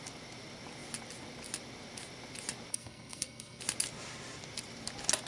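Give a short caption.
Plastic Lego Technic parts clicking and rattling as a small suspension model is flexed and handled by hand, in several short clusters of quick clicks.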